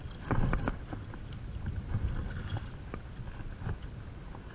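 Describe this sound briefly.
Wind buffeting an action-camera microphone over shallow sea.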